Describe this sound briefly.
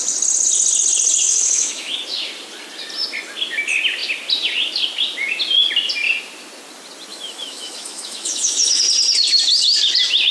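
Birds singing: long runs of quick, high chirps and trills, with a couple of short lulls.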